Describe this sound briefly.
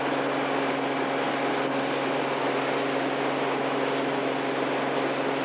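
Four Winds 195 Freedom bowrider's sterndrive engine running at a steady speed with the boat underway, its even drone mixed with the rush of wind and water.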